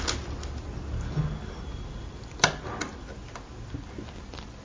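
Light metallic clicks and taps from Royal Enfield UCE gearbox parts being pressed by hand into their seats in the casing. There are a few separate sharp clicks, the loudest about two and a half and three seconds in, over a faint low hum.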